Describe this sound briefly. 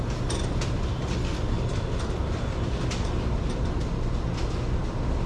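Steady low rumble of a train in a railway station, with scattered clicks and knocks throughout.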